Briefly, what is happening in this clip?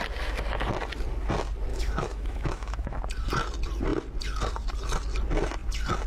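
Close-miked eating of shaved ice.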